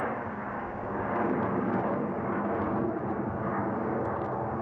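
Jet engine noise from a formation of Snowbirds CT-114 Tutor jets flying overhead: a steady, dull rush that grows a little louder about a second in.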